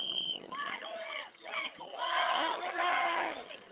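A referee's whistle blown in one short, steady blast at the very start, followed by players shouting and calling out across the field.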